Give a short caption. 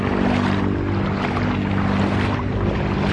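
An engine running near the camera at a low, even pitch.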